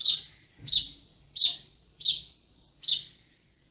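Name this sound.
sparrow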